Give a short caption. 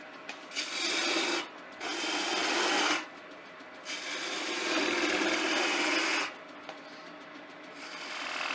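Hand turning tool cutting a spinning pine table leg on a wood lathe.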